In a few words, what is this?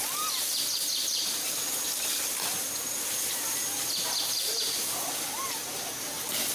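birds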